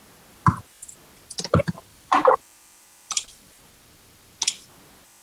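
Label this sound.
computer mouse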